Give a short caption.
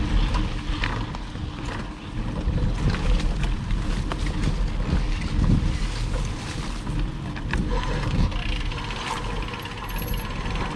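Mountain bike riding along a dirt trail: continuous mechanical rattling and irregular clicking from the bike, over a steady low rumble.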